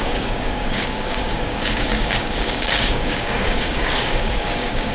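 Thick polyester cord rubbing and scraping as it is pulled through tight single crochet stitches with a plastic crochet hook: an irregular run of short scratchy rustles.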